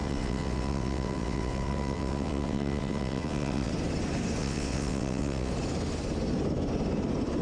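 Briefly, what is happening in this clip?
UH-60 Black Hawk helicopter running, heard from its open cabin door beside the door gun.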